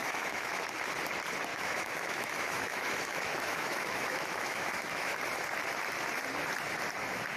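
Large audience clapping, a dense, even applause that cuts off abruptly near the end.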